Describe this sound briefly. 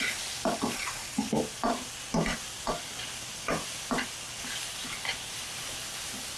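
Shrimp with garlic sizzling in a stainless steel frying pan while being stirred, with a utensil scraping and knocking against the pan at irregular moments.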